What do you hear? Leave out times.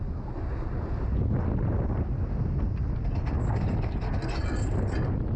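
Wind buffeting the microphone over the steady rumble and water rush of a fishing boat running at speed through a chop.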